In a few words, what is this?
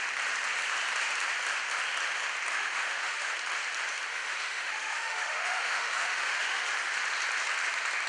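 applause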